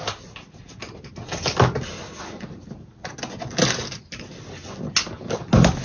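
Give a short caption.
Handling noise at a table as an unboxing begins: scattered light taps, clicks and rustles.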